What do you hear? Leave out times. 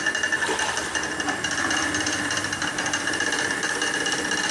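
Electric bucket stirrer.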